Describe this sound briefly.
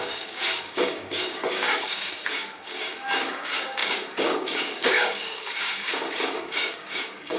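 Spatula stirring and scraping curry leaves, dried red chillies and urad dal around a non-stick kadai, dry-roasting them, with the leaves rustling.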